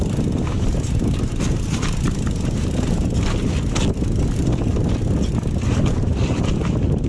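Mountain bike rolling over a rough trail, with wind buffeting the microphone and scattered clicks and rattles from the bike and the ground under the tyres.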